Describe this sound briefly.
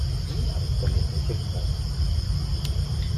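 Steady, high-pitched chorus of insects, with a constant low rumble underneath.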